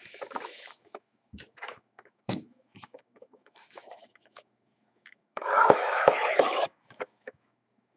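Hands handling cardboard trading-card boxes on a table: scattered light taps and rustles, with a louder scraping of cardboard lasting about a second, around six seconds in.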